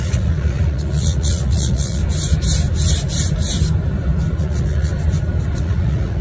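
Paintbrush dabbing short strokes of paint onto paper, a soft scratchy brushing about three times a second that stops about three and a half seconds in, over a low steady hum.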